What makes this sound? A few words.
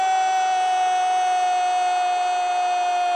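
commentator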